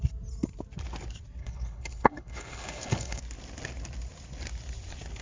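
Plastic sheeting being pulled back off a straw-mushroom bed of rice straw. It rustles and crinkles, with scattered clicks and one sharp snap a little past two seconds in. The cover is being opened to air the mycelium.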